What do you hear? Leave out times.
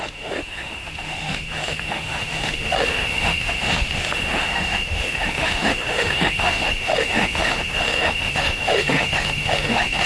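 Carbon-steel blade of an Imperial pocket knife carving shavings off a stick of willow.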